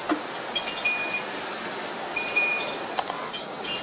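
Wind chime tinkling: light metallic tones ringing out a few at a time at irregular intervals, some held for about half a second.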